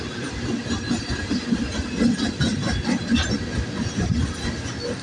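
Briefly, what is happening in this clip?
Freight train of tank cars rolling past on an elevated track: a steady wheel rumble with scattered, irregular clacks from the wheels over the rails.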